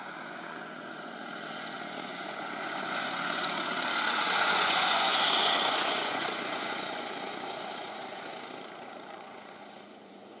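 Engine and propeller of an Evolution Trikes Revo weight-shift trike flying past low, swelling to its loudest about five seconds in as it passes close, then fading away.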